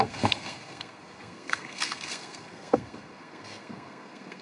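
Handling knocks in a kayak while a walleye is brought in over a landing net: a quick run of knocks and taps at the start, then a few scattered taps, the sharpest about three seconds in.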